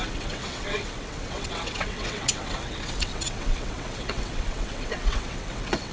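A few light, sharp metallic clicks of guns being handled at a loading table, scattered and irregular, the clearest about halfway through.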